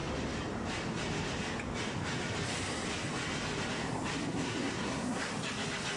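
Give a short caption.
Steam-hauled train running on the rails: a steady rumble with many short, sharp clicks from the wheels on the track.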